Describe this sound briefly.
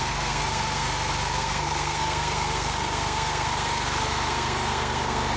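Small engine of a portable band sawmill idling.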